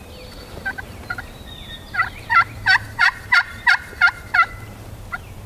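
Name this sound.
turkey call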